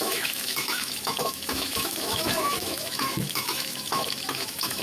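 Chopped onion sizzling in hot oil in a wok, stirred with a metal spatula that scrapes and clicks against the pan again and again.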